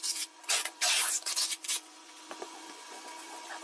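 Brown packing tape ripped off its roll onto a cardboard carton in three quick, loud pulls over the first two seconds, then quieter rustling and knocks as the taped box is handled, over a faint steady hum.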